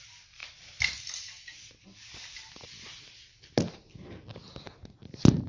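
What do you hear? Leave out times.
Rustling handling noise with a few sharp knocks.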